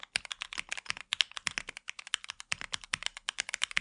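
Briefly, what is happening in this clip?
Typing sound test on a QK65v2 Classic 65% mechanical keyboard: gasket-mounted PCB, lubed Gateron G Pro Yellow linear switches, Shenpo PBT Cherry-profile keycaps. A few scattered keystrokes.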